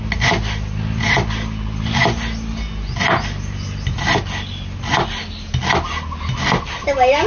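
Cleaver chopping on a round wooden chopping block in slow, single strokes: about ten chops, a little under one a second.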